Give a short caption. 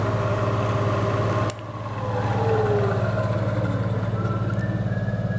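Vectrax CL Series 9" x 48" milling machine running with a steady hum.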